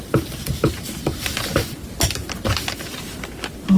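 Irregular light taps and clicks of paper being folded and pressed down on a craft table, with a plastic bone folder handled and set down; the sharpest tap comes a little over two seconds in.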